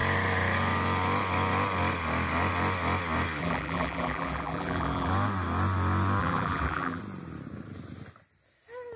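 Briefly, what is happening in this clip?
Small engine of a knapsack power sprayer running steadily at working speed while spraying.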